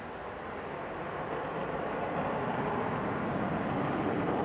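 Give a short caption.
Sukhoi Su-57 fighter's twin jet engines at takeoff power: a loud, steady jet roar that comes up sharply as the takeoff roll begins and eases as the jet lifts off.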